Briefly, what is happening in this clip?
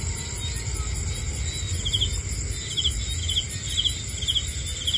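Night insects calling.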